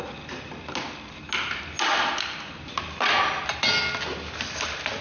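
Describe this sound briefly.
Irregular knocks, clicks and clatters of hand tools and plastic parts being handled on a workbench.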